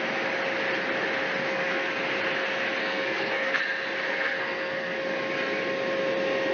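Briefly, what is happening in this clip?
Ship's horns sounding a long, steady chord at a warship's launch down the slipway.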